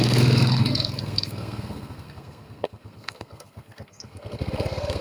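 An engine running with a pulsing hum, loud at first and fading away over about two seconds. Two sharp clicks come in the middle, and the engine sound builds again near the end.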